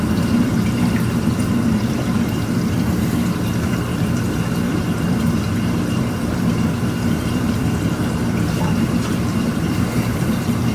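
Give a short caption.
Reef aquarium water circulation: a steady trickle and drip of moving water over a continuous low pump hum.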